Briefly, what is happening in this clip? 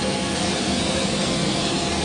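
Industrial forging machinery running steadily: a continuous loud hiss over a low hum, with no hammer blows.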